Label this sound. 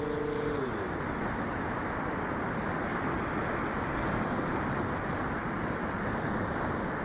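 RC airplane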